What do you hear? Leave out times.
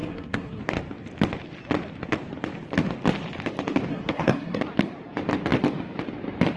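Fireworks display.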